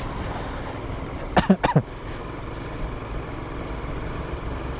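Motorcycle riding along a road: the engine running under steady wind and road noise. A little over one and a half seconds in, two short tones fall quickly in pitch.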